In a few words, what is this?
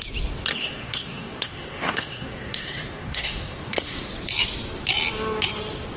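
sledgehammer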